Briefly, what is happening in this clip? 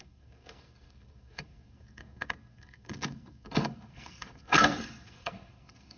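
Hand work on a gooseneck hitch's release handle and mounting hardware in a pickup's wheel well.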